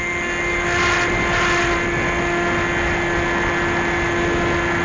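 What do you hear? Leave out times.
Electric brushless motor (NTM Prop Drive 35-30A 1400kv) spinning a 9x6 propeller on a Bixler 2 model plane, heard from its onboard camera.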